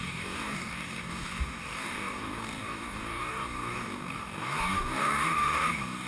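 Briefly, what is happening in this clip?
Honda CRF250R's single-cylinder four-stroke engine, heard up close from a camera on the bike, revving up and dropping back over and over as the rider accelerates, shifts and rolls off around a motocross track.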